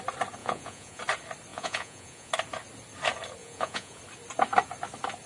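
Irregular clicks and knocks as the front cover panel of a Bajaj RE three-wheeler is fitted back in place by hand, thickest in the first second and again near the end.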